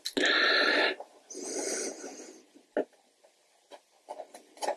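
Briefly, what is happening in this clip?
Masking tape being handled, torn into narrow strips and pressed and rubbed down onto watercolour paper by hand: scattered rustles and scratches.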